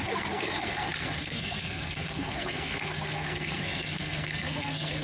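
Outdoor background noise with faint scattered chirps and a low steady hum that comes in about one and a half seconds in.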